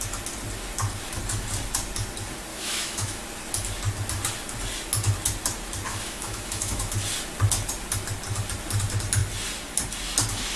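Typing on a computer keyboard: an irregular run of faint key clicks.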